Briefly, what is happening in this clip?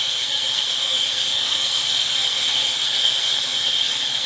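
Large sawmill band saw running and cutting rain tree planks, a steady loud machine drone with a constant high whine.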